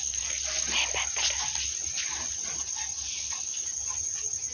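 Coconut coir fibre being drawn by hand through a steel-pin comb: irregular scratchy, rustling strokes as the pins tear through the fibre bundle. A steady high-pitched drone runs underneath.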